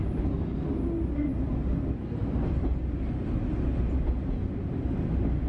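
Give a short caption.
Interior running sound of a JR Shikoku KiHa 40 diesel railcar under way: steady diesel engine drone and wheels-on-rail rumble, with faint clicks here and there.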